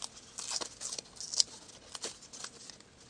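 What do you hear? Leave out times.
Packaging of a card-sized mini calculator being torn open by hand: a faint series of short, irregular crackles and rips.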